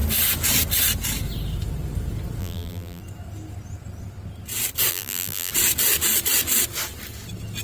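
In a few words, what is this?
hand saw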